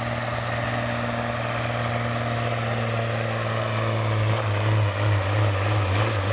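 Semi tractor's big diesel engine running hard under load as it drags the pulling sled, a steady low drone that grows louder and pulses unevenly in the last two seconds.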